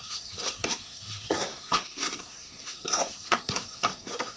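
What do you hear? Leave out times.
A metal spoon scraping boiled egg and potato pieces off a steel plate into a non-stick frying pan.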